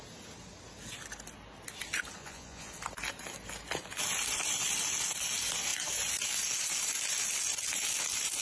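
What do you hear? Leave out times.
Cooking sounds: light clicks and scraping of a fork mixing crab meat in a bowl.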